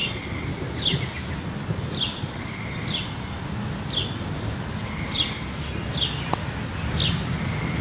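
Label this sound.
bird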